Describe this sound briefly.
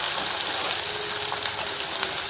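Chopped onions sizzling as they are dropped into hot oil in a kadai.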